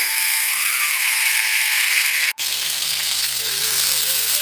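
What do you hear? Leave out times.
Chopped tomatoes and green chillies sizzling loudly in hot mustard oil in a kadai, stirred with a spatula.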